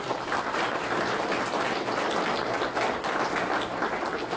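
Audience applauding: a dense round of many hands clapping that starts suddenly and holds steady.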